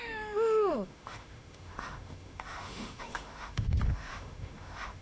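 A domestic cat meows once, a long call that holds its pitch and then falls away at the end. Soft rustling of a brush through fur follows, with a dull thump about four seconds in.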